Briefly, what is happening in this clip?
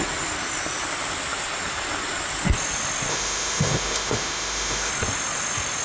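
Insects in the forest keep up a steady, thin, high drone.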